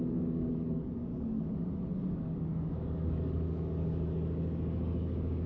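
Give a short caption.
Cabover Peterbilt semi truck's diesel engine running steadily under load, with a few brief falling glides in pitch.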